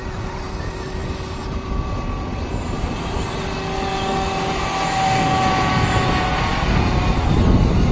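SAB Goblin 500 electric RC helicopter flying overhead: a whine of its motor and rotors with pitch that shifts slowly as it manoeuvres, growing louder in the last few seconds.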